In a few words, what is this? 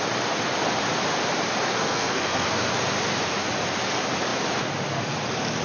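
floodwater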